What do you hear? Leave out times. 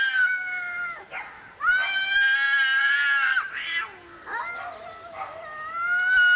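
Aggressive domestic cats yowling and caterwauling.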